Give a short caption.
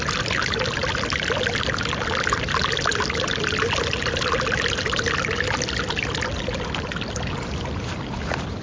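Water trickling along a small irrigation ditch beside a rice paddy.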